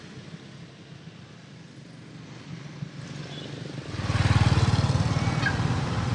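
Road traffic: a motor vehicle running close by. It comes in suddenly about four seconds in as a loud low rumble over fainter, steady background traffic.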